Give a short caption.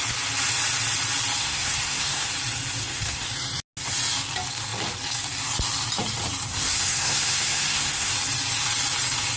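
Beef round searing in olive oil in a frying pan, a steady sizzle.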